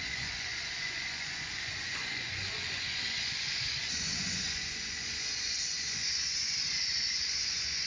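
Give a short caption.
Pressure washer with a foam cannon spraying snow foam onto a car.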